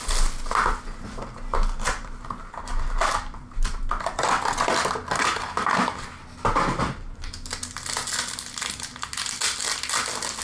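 Hockey card packs being torn open by hand, the wrappers crinkling and tearing in irregular bursts while the cards are handled.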